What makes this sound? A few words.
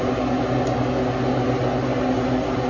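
appliance hum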